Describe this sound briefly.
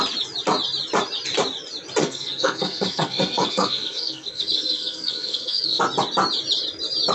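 A flock of young chicks peeping continuously: many overlapping, high-pitched little peeps. Runs of quick, lower-pitched sounds come and go several times over the peeping.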